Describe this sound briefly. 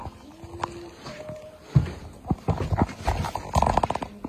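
Irregular knocks and thuds from a phone being handled and lowered, with two short squeaks.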